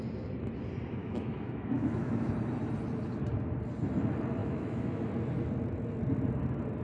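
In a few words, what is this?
traffic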